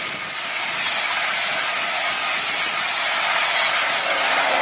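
InterCity 225 electric express train passing close by at speed: a steady rush of wheel and air noise that grows louder.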